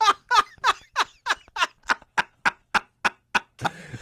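Men laughing hard at a joke: a long run of short, even "ha-ha" bursts, about three to four a second, that turn shorter and breathier toward the end.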